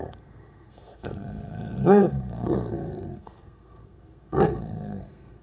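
Bullmastiff "talking": low, drawn-out grumbling growl-moans, one fading out just after the start, a longer one starting about a second in, and a shorter one near the end.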